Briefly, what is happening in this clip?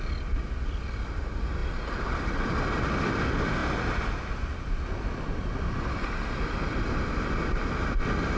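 Ocean surf breaking and washing up the beach in slow swells, with wind rumbling on the microphone. A few faint knocks.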